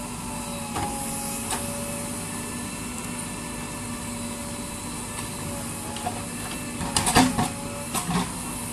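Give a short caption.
JCB 3DX backhoe loader's diesel engine running under digging load, a steady drone with a slightly wavering hydraulic whine. Sharp metallic knocks and clanks from the backhoe arm and bucket come in bursts as it cuts and scrapes into the soil.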